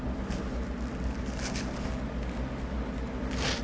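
Thick cardboard game boards being handled and slid over one another, with a few brief scrapes, over a steady low background hum.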